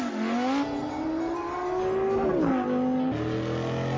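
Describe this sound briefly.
Audi R8 sports car engine revving hard while spinning donuts, its pitch wavering and climbing, with tyres squealing.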